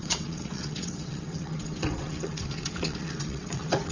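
Kitchen faucet running steadily into a stainless steel sink, with a few light knocks in the sink.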